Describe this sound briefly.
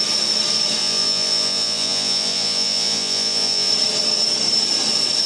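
Blown-film extrusion machinery running: a steady electric-motor hum with several steady tones.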